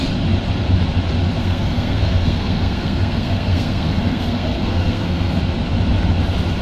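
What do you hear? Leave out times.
Konstal 805Na tram running along the track, heard from inside the car: a steady low hum under the noise of the wheels on the rails.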